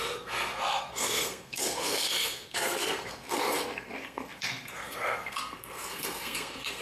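Wet eating sounds: slurping and sucking on stewed pork intestine, then chewing, with smacking clicks. The slurps are loudest in the first few seconds and die down into softer chewing.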